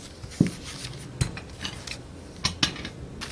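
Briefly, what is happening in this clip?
Sewing scissors cutting through knit fabric in a run of short snips.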